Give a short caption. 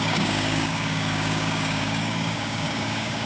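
Massey Ferguson 241 DI tractor's three-cylinder diesel engine running hard, pulling a sugarcane-laden trolley that is bogged in a soft field. The engine note shifts several times as the throttle and load change, with a few short sharp knocks.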